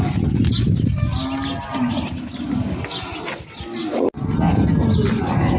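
A herd of Indian cattle mooing repeatedly, several overlapping calls. There is a sharp click about four seconds in.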